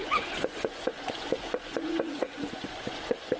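Sharp, short knocks repeating at a steady rate of about four a second.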